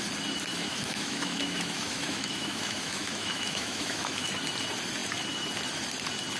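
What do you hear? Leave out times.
Outdoor ambience after rain: a steady hiss with scattered, irregular drops of water falling from wet leaves and roofs, and a faint high-pitched call repeating now and then.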